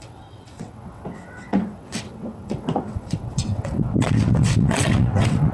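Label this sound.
hammer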